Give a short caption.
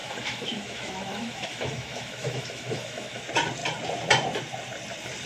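Kitchen clatter of dishes and metal utensils.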